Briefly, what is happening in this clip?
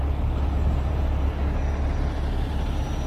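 Heavy diesel truck running steadily with a low rumble.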